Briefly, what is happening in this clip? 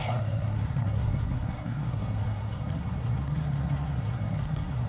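Peterbilt 379's Caterpillar C15 ACERT diesel running steadily.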